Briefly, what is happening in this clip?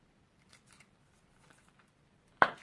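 Slime being squeezed from a plastic piping bag into a glass baking dish: a few faint ticks.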